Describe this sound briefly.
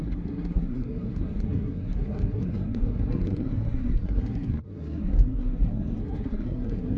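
A car driving.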